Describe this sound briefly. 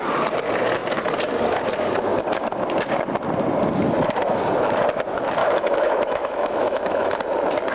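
Skateboard wheels rolling over concrete pavement, with clacks of the board popping and landing during street tricks.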